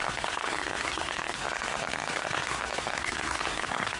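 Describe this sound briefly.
Rain falling on pond water and leaves: a steady, dense patter of many small drops.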